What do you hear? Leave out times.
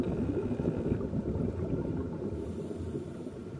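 Scuba regulator breathing and exhaled bubbles heard underwater: a constant crackling, bubbling hiss that swells and fades in a slow breathing rhythm.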